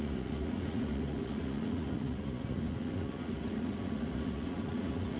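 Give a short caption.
Tram running along street track, heard from the driver's cab: a steady hum and rumble of motors and wheels on rail.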